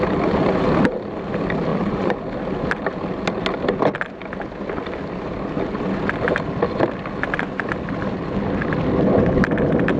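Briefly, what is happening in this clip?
Mountain bike rolling over a trail thick with dry fallen leaves: a steady rush of tyres through the leaves, broken by frequent sharp knocks and rattles from bumps.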